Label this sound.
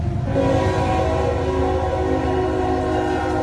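freight train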